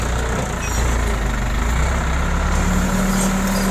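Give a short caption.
Engine and hydraulics of a truck-mounted log crane running steadily under load as it lifts and swings a bundle of timber logs.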